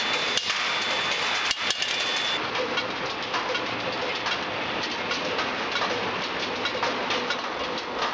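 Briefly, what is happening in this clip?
Skew rolling machine running as it rolls a red-hot steel bar between its rolls. The machine noise is loud and steady.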